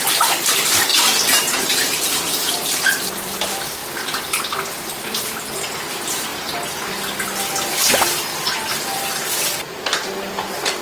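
Kitchen tap running into a sink, with light clinks and knocks. The water goes off near the end.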